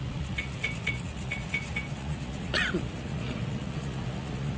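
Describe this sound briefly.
Light metallic ticks.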